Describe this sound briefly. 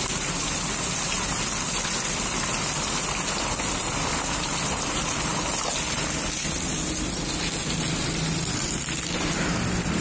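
A jet of water sprayed over tree and plant leaves: a steady hiss and patter of water striking the foliage.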